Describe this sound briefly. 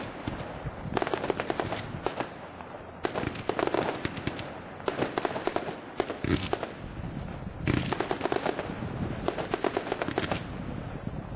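A 105-shot compact firework cake, Castle and King GPH2081, firing: dense volleys of launch shots and bangs in rapid succession.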